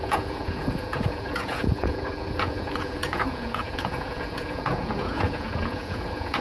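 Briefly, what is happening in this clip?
A spoon stirring thick cheese dip in a skillet, scraping and clicking against the pan.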